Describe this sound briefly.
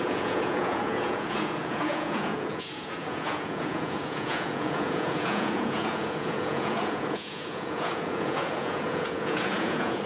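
Steel roll-forming machine running under a steady motor hum, its gears and rollers clattering as a curved mudguard strip feeds through.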